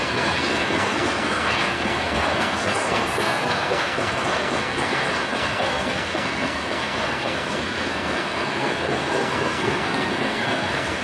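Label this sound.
train horn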